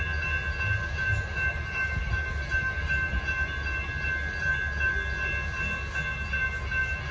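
Railroad grade-crossing warning bells ringing steadily, several bells overlapping, over a steady low rumble.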